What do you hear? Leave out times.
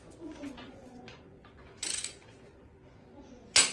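Click-type torque wrench clicking sharply as each bolt reaches its 140 Nm setting, with ratchet clicks in between, in irregular pairs and small clusters. The clicks signal the first torque stage on the crankshaft bearing bolts of a 4.4 V8 diesel block, before the final 90-degree turn.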